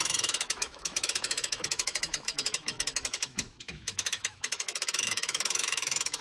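Hand crank on a hitch-mounted handcycle hauler being wound to lift the handcycle, its ratchet clicking rapidly in several runs with short pauses between turns.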